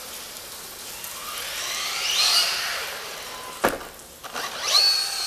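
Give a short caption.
Brushless electric motor of an Aleko L212 PRO RC truck whining in repeated full-throttle bursts, each a rising whine that climbs steeply and falls away as the truck speeds up and slows. A steady hiss runs underneath.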